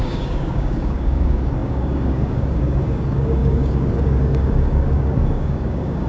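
Steady low rumble of city street ambience with distant traffic, slowly fading toward the end.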